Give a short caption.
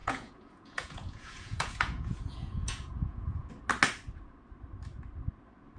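Plastic bottom cover of an Acer Aspire F 15 laptop being pressed back on by hand, its clips snapping into place in a series of sharp clicks.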